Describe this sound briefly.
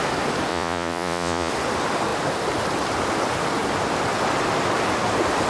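A shallow river running over a rocky bed: a steady rush of water.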